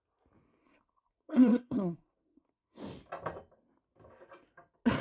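A woman clearing her throat and coughing in about four short bursts, the loudest near the end.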